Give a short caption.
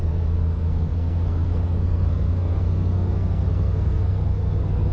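A 1948 Mercury's 239 cubic inch flathead V8 running under way.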